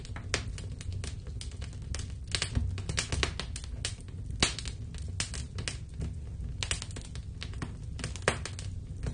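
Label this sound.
campfire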